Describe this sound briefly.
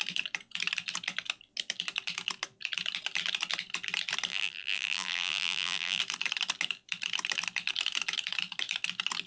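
Fast, continuous typing on an ergonomic mechanical keyboard.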